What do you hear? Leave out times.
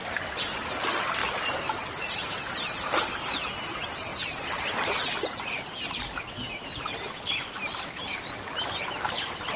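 A chorus of many small birds chirping and twittering without a break, over a soft steady rush of water.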